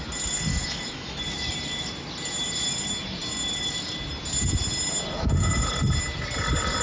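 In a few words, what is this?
crossing bell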